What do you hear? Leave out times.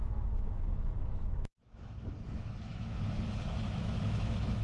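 A vehicle engine running steadily.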